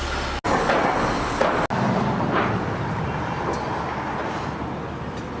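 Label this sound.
traffic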